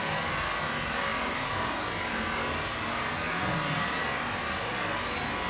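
Steady background noise, an even hiss and rumble with no distinct events.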